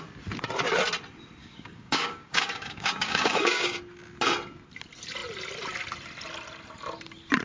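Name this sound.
water pouring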